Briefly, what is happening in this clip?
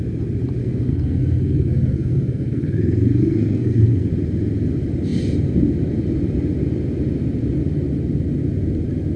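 Steady low rumble of road riding noise.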